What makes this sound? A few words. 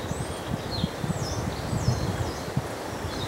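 songbird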